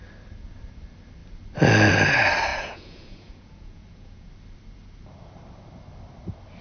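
A man's loud, frustrated groan-sigh, falling in pitch, about one and a half seconds in and lasting about a second, at a missed par putt.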